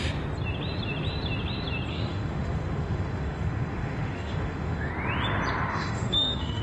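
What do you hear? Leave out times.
Songbirds singing in the background, with repeated quick trills and short rising whistled notes, over a steady low outdoor rumble.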